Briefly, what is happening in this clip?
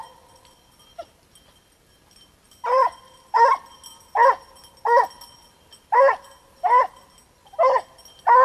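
Griffon bleu de Gascogne hound baying: a run of drawn-out calls.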